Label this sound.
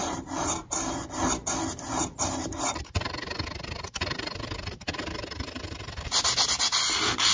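sandpaper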